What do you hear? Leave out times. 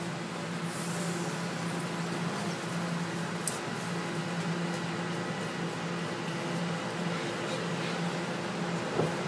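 Toronto Rocket subway car.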